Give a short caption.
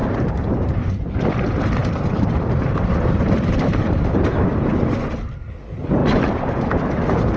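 Wind buffeting a GoPro Hero 6's microphone and tyre noise on a dirt trail as a Trek Stache hardtail mountain bike descends at speed: a loud, continuous rumble that drops away briefly several times.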